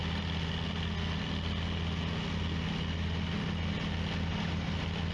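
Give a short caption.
John Deere tractor engine running steadily under load while pulling a moldboard plow through the field.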